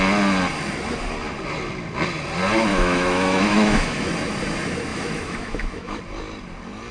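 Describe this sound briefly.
Honda CRF250R's four-stroke single-cylinder motocross engine, ridden hard: it revs up and backs off several times, its pitch rising and falling with each throttle cycle.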